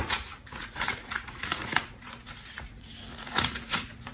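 Vinyl decal sheet and its paper backing crinkling and crackling in irregular little snaps as a small decal piece is peeled off by hand. The crackles are faint, with a small cluster at the start and another about three and a half seconds in.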